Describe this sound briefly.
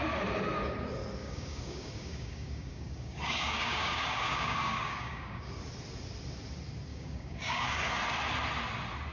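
Lion's breath in yoga.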